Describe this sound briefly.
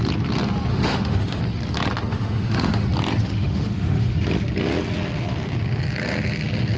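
A stream of big V-twin cruiser and touring motorcycles rumbling past at parade pace, engines rising and falling in pitch as riders roll on and off the throttle.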